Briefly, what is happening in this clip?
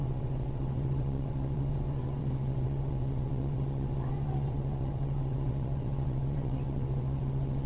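Onboard an Orion VII NG hybrid transit bus as it slows to a stop.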